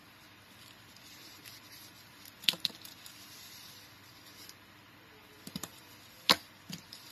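Braided cord straps being handled and laid down on a wooden tabletop: a few short, sharp knocks and taps, two close together about two and a half seconds in and the loudest a little after two-thirds of the way through, over a quiet background.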